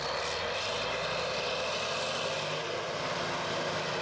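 Heavy truck engine droning steadily at close range, with tyre noise on the snowy road. It starts suddenly at the cut and then holds at an even level.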